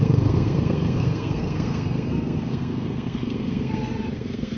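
Motorcycle engine running with a rapid even pulse, slowly growing fainter.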